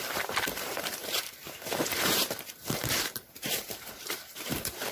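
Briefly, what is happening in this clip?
Footsteps pushing through forest undergrowth.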